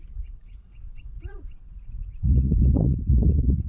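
An animal calling loudly in a rough, buzzy call of two or three pulses during the last second and a half, after a few faint short high chirps.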